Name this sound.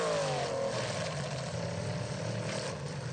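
car engine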